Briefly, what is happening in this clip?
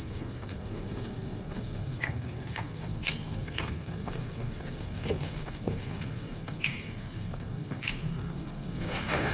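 A person eating on camera: chewing and mouth sounds with scattered short, sharp clicks and smacks, over a steady high-pitched drone.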